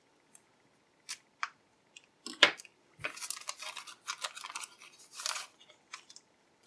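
A hobby knife slitting the tape on a thin plastic bag, with scattered small clicks and a sharp click about two and a half seconds in, then the bag crinkling and rustling as a stack of cardstock file cards is slid out of it.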